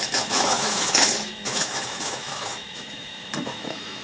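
A handful of small metal charms clinking and rattling together as they are stirred by hand, a dense run of light clicks that dies away about three quarters of the way in.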